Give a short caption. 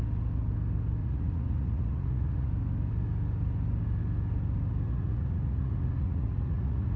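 An engine running steadily without revving: a constant low rumble with a faint steady whine above it.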